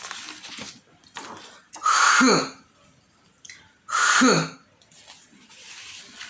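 A voice saying one short syllable twice, about two seconds apart: a letter of the Ewe alphabet, each time with a hissing start and a falling pitch.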